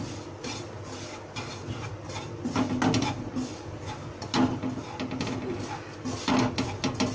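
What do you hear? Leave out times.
Wooden spatula scraping and tapping against a nonstick kadhai in irregular strokes, stirring wheat flour that is slowly roasting in ghee.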